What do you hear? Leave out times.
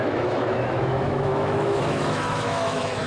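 Super late model stock cars' V8 engines racing around a short oval, their engine notes rising and falling as the cars come past and pull away.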